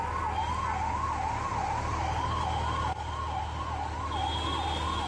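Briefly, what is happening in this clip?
Emergency vehicle siren on a fast yelp.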